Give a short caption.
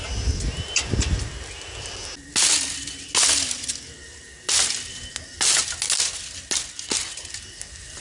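Small wood campfire crackling faintly, with a faint high chirp repeating in the background.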